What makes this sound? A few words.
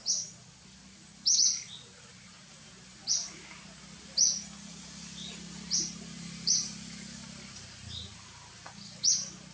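bird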